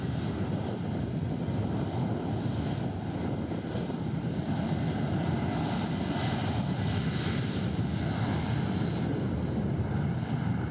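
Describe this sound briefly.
Boeing 737 airliner's twin jet engines at takeoff thrust during the takeoff roll.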